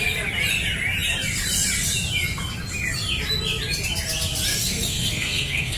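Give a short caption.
Many caged greater green leafbirds (cucak hijau) singing at once in competition: a dense, unbroken chorus of overlapping chirps and short whistled phrases, over a low steady background rumble.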